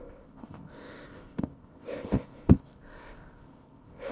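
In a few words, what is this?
breathing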